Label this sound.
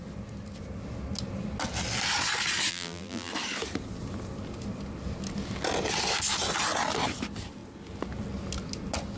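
snow shovel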